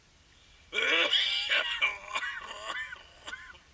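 Gulls calling: a loud burst of wavering, overlapping cries about a second in, then a few shorter single calls.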